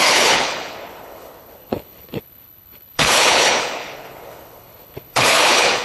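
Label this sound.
gunshot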